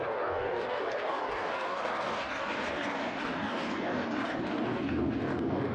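F-16 fighter jet flying past: loud, steady jet-engine noise with a crackling edge. Its pitch sinks gradually as the jet moves away.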